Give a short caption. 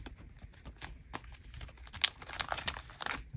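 Soft rustling and crinkling of plastic card sleeves and binder pocket pages as photocards are handled and slid into the pockets, with frequent small clicks and taps.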